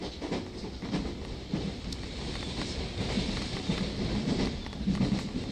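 Tobu 50000-series electric train running at speed, heard from inside the carriage: a steady rumble with the wheels' rhythmic clatter over the rail joints.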